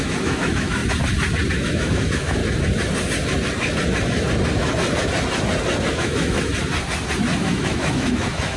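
Steam-hauled passenger train under way, heard from inside a carriage: a steady rumble of wheels on the rails, with the locomotive's exhaust beating quickly and regularly on top.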